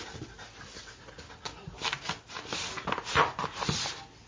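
A Shiba Inu pawing and scrabbling under a low shelf for a toy she cannot reach: irregular bursts of claws scratching and scraping on the floor mats, busiest around three seconds in.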